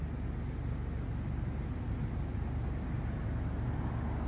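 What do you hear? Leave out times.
Steady low rumble of outdoor city background noise with distant road traffic.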